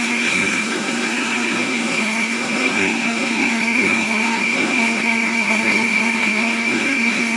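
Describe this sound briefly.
A few scattered clicks and knocks.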